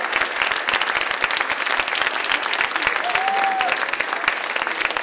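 Audience applauding steadily after a dance performance, a dense, even clapping.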